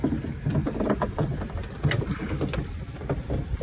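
Low steady rumble with a few short light knocks and splashes at the side of a moored boat.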